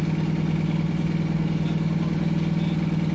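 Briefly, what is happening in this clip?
Carbureted engine of a pro street Starfire firing up after the gas pedal is pumped.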